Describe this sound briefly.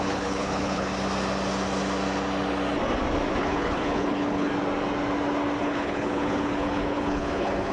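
A steady mechanical hum over a dense hiss.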